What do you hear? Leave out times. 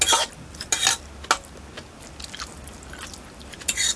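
Eating Samyang spicy instant noodles with a fork from a metal pot: chewing and slurping, with the fork clinking and scraping in the pot.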